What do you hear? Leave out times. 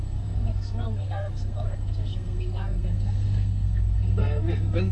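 Steady low rumble of a moving vehicle heard from inside the cabin.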